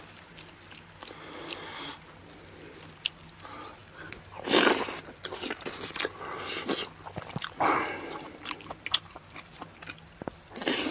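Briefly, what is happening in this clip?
A man eating soup, rice and boiled pork up close to the microphone: chewing and biting.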